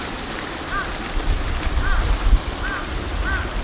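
A bird calling over and over, short arched notes repeated roughly once a second. A low rumble comes and goes partway through.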